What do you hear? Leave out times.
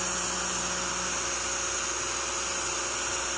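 Pressure washer running steadily, its pump motor humming under the hiss of the high-pressure water jet blasting grime off a plastic Coleman Ram-X canoe hull.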